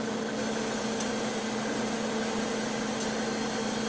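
Steady hum and rushing air noise from running lab equipment and ventilation, with a constant low tone and a couple of faint ticks.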